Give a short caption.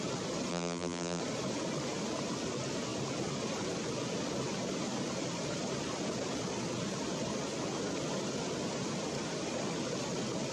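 Steady rushing of a shallow stream flowing over rocks, an even water noise with no distinct events.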